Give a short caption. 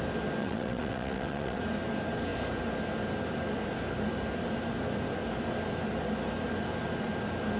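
A steady mechanical hum with a faint high whine, unchanging throughout.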